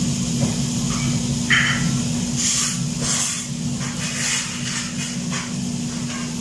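Chicken skewers sizzling on a hot flat griddle, with a few louder spurts of sizzle from about two and a half to four and a half seconds in, over a steady low hum. A short high squeak about one and a half seconds in.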